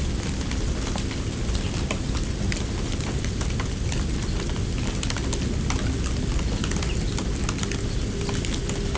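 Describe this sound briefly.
Snow sounds: a steady fine crackle with many small, irregular ticks and pops scattered through it, with no regular rhythm.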